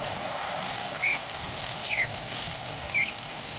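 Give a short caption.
Steady rain hiss with a cardinal calling over it.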